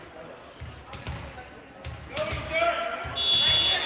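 Repeated low thuds on a hardwood gym floor, with players' voices calling out. About three seconds in, a referee's whistle is blown once and held briefly.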